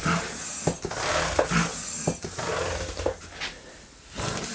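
Hand air pump being worked in repeated strokes, each with a hiss of air and a knock of the handle, pumping up a plastic-bottle air reservoir for a small compressed-air engine. There is a short pause near the end.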